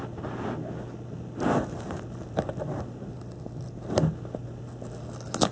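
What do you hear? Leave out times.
Fingers scratching and picking at tape on a small cardboard box.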